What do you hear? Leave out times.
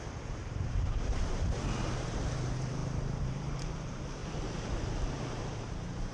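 Small waves breaking and washing over a pebble shoreline, with wind buffeting the microphone.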